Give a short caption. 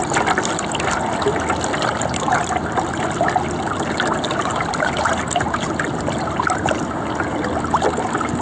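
Water trickling and splashing along the hull of a small sailing dinghy underway, with many small irregular splashes and ticks.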